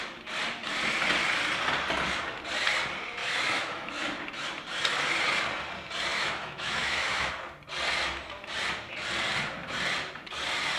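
DODOELEPHANT 1:24 scale 4WD RC car's small electric motor and gears whirring in bursts of about a second as it drives forward and back, its tyres rubbing on the tile floor between short pauses.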